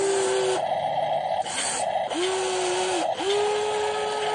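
WLtoys 16800 RC metal excavator's electric motors whining as the boom and arm move. The whine stops and starts three times, with a rougher mechanical grinding in the gaps.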